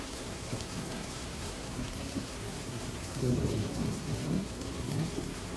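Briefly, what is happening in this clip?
Steady rain with thunder rolling in three long low rumbles.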